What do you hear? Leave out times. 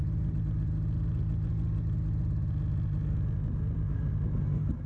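Snowmobile engine idling steadily.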